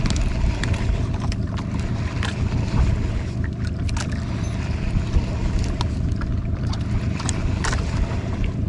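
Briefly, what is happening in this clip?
A small boat's engine running steadily under wind noise, with scattered sharp clicks and knocks throughout.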